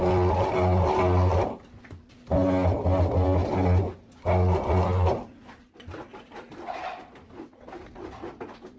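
Handheld electric tile vibrator buzzing against a ceramic wall tile in four short runs of about a second each, pressing the tile into its bed of adhesive. The last run stops about five and a half seconds in, followed by fainter handling sounds.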